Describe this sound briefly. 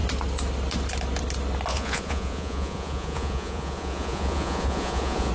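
A car's engine running with a steady low rumble while its tyre rolls over and crushes plastic toys, giving several clusters of sharp cracks and snaps as the plastic breaks.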